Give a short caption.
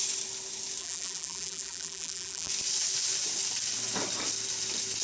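Hash brown patties of grated potato and onion sizzling in hot oil in a frying pan.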